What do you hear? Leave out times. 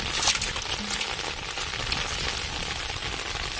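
Steady rain pattering on shallow floodwater: an even hiss flecked with many small drop clicks.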